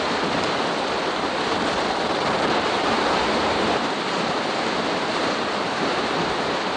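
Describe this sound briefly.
Steady rushing of a fast mountain river.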